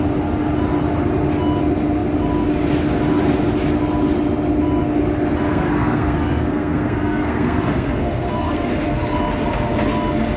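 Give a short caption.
Interior of a battery-electric Scania/Higer Fencer F1 city bus slowing down.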